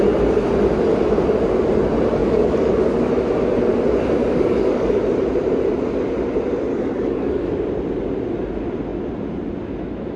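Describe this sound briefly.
Vintage 1930s-era New York subway train pulling out of the station and running off into the tunnel; its wheel and motor noise fades steadily as the last car recedes.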